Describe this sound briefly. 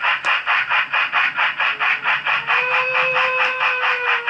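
Sound decoder of a Liliput BR 05 H0 model steam locomotive playing steam-engine chuffing through its small speaker.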